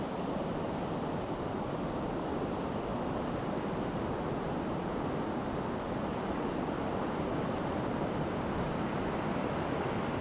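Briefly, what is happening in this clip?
Pacific surf breaking offshore and washing up a sandy beach.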